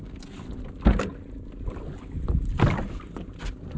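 Small fishing boat's engine running steadily, with two heavy knocks about one and three seconds in and lighter clicks and taps on the boat.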